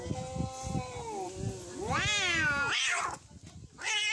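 Two cats yowling at each other in a standoff: long, wavering, drawn-out yowls, then a louder yowl that rises and falls about two seconds in. A short, harsh burst follows near three seconds, and a brief screech comes as the cats break into a fight near the end.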